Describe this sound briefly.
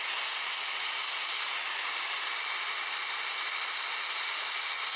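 Propane torch flame burning steadily as a screwdriver's steel shank is heated red hot for bending into a hook.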